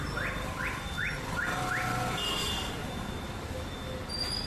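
Bajaj Pulsar NS160's single-cylinder engine running low as the motorcycle is ridden in, over street traffic. A short rising chirp repeats about three times a second over the first two seconds.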